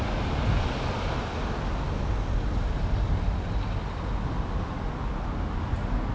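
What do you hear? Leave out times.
Road traffic noise: a steady rumble with tyre hiss from cars passing along the road.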